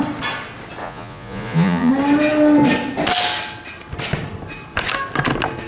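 Dairy cows mooing: one moo ends just at the start, and another rising moo comes about one and a half seconds in and lasts about a second. A sharp knock follows about half a second after it, then a quick cluster of clicks and knocks near the end.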